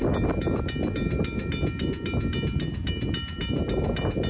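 Safetran mechanical crossing bell starting to ring as the crossing activates, rapid, even strikes about four a second with a ringing tone. Near the end a held chord of steady tones joins in.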